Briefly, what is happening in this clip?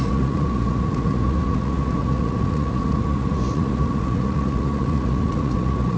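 Steady cabin roar of an Airbus A320 with CFM56-5A3 engines, heard from a seat over the wing during the approach with flaps extended. A steady high whine is held above the low rumble of engines and airflow.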